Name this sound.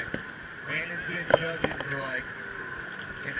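voices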